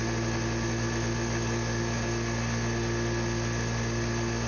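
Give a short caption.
Polaris RZR 570's single-cylinder engine running steadily at high revs, about 6,900 rpm, while cruising at around 35 mph through a CVT fitted with a Dalton clutch kit.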